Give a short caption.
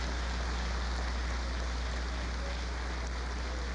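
Large crowd applauding, a steady even clapping that runs on without a break in the speech.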